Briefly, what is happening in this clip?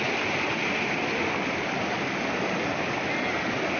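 Muddy floodwater rushing in a steady, turbulent torrent, churning white over broken debris and a collapsed structure in a flooded street.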